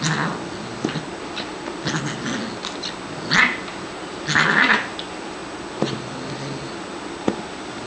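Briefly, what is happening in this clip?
Siamese cat vocalizing in short bursts while play-fighting.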